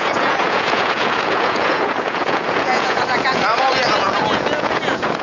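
Wind buffeting the microphone as a steady rushing noise, with voices talking over it about three seconds in.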